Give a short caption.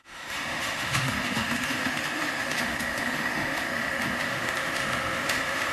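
Model freight train's hopper cars rolling on sectional track: a fast, continuous clicking of wheels over the rail joints, with a steady high whine.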